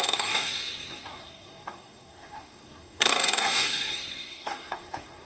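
Pneumatic rivet gun with a flush set driving flush rivets into aluminium sheet against a steel bucking bar: two rattling bursts of about a second each, with a few small metal clicks between.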